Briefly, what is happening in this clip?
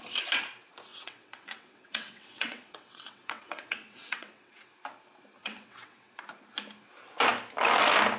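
Plastic toy building bricks and gear-wheel parts clicking, knocking and snapping together as they are handled and fitted. The clicking is scattered.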